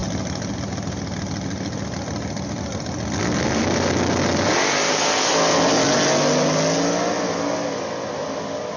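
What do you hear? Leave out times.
Nitrous drag-race car engines idle at the starting line.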